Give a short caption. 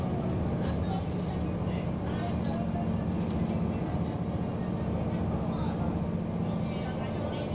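Cummins ISL straight-six diesel engine of a NABI 416.15 transit bus, heard inside the cabin near the rear, running with a loud, steady drone.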